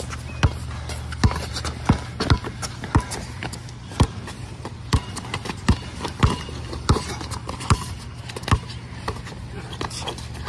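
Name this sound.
basketball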